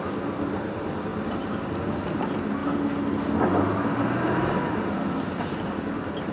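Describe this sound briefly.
Heavy diesel logging machinery running.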